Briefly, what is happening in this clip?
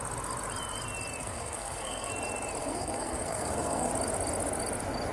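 Meadow insects chirping in the grass.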